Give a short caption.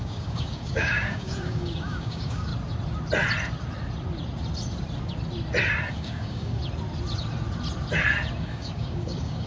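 Repetitions of a bodyweight core exercise on a playground swing.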